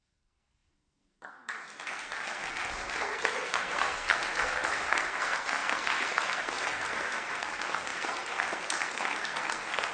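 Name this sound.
applause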